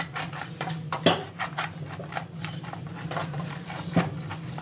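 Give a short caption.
Silicone pastry brush dabbing and stroking oil over the inside of a thin aluminium foil tray, the foil crinkling and ticking under each stroke, with three louder crackles as the tray is pushed about. A steady low hum runs underneath.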